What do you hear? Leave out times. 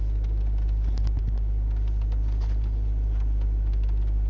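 Audi ACE engine idling steadily after a cold start, a constant low hum heard from inside the car.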